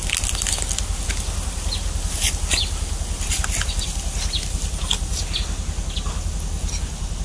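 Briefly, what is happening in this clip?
Outdoor ambience.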